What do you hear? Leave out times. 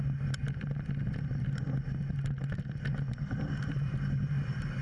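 Mountain bike rolling fast down a dirt singletrack: a steady low rumble of tyres, wind and the bike, broken by frequent short clicks and knocks from the trail.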